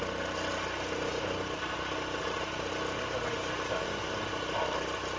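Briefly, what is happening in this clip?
CNC mill spindle running steadily while an end mill cuts into the copper heat spreader of an Intel Core 2 Duo processor, a continuous machining hum with the cutter grinding through metal.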